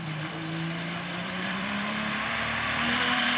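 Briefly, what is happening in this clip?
Turbocharged diesel pulling tractors at full throttle under heavy load, dragging a weight-transfer sled. The first holds a steady note.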